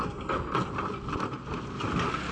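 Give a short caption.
Caterpillar hydraulic excavator's steel bucket scraping and clattering through loose stone, with rocks knocking against it at irregular moments, over the steady drone of its diesel engine running.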